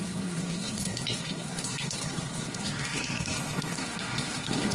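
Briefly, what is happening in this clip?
Kitchen tap running into a stainless steel sink while a squid is rinsed and rubbed clean by hand under the stream, with splashing, dripping and many small clicks and knocks. A steady low hum sits underneath.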